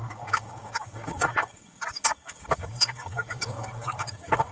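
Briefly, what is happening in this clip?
Irregular light clicks and taps of a steel square and timber boards being handled while the boards are marked out.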